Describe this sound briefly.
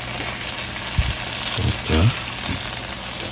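Filet mignon and hash browns sizzling steadily in a frying pan, with a spatula scraping and pushing the food around the pan in short clicks and scrapes.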